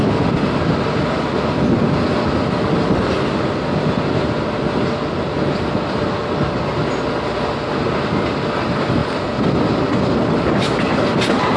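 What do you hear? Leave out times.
Steam-hauled passenger train running at speed, heard from an open coach vestibule.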